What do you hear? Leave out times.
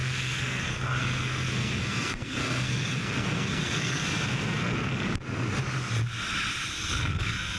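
Small jump plane's engine and propeller droning steadily inside the cabin.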